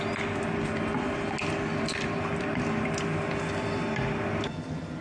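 Wooden spoon stirring rice, potatoes and meat in milky liquid in a stainless steel pot: soft wet squishing with a few light clicks, over a faint steady hum that cuts off near the end.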